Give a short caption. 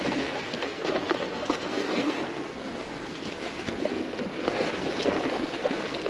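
Sea water washing and lapping among shoreline rocks: an uneven rush of water noise that swells and eases.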